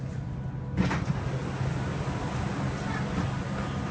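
Bangkok MRT metro train running with a steady low hum, with one sharp knock about a second in.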